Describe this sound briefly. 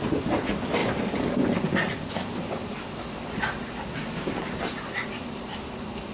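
Maltese puppies playing, giving short, scattered high yips and whimpers at irregular moments.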